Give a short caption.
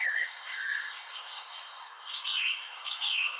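Birds chirping and singing in short, varied phrases over a steady, high, pulsing insect trill.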